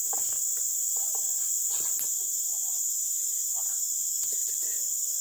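Steady, high-pitched chorus of insects, without a break, with a few faint clicks and taps over it and one sharper click about two seconds in.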